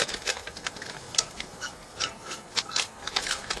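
Crinkling and crackling of a bag of fried onions being handled and opened, an irregular run of crisp rustles, with a spoken word right at the end.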